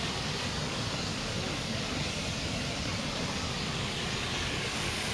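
Waterfall in rainy-season high flow, a heavy muddy torrent pouring into its plunge pool: a steady, unbroken rushing of water.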